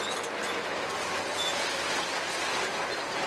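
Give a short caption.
Heavy demolition excavators working: a long-reach machine's attachment crunches through brick and concrete while diesel engines run under hydraulic load. Debris and metal clatter constantly in a dense run of knocks.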